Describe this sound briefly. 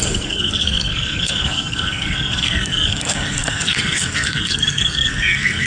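Calls from a large flock of wading shorebirds: a dense chorus of trills and chirps.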